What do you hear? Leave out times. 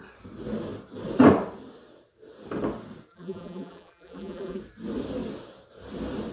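Paint roller rolling paint onto a drywall wall.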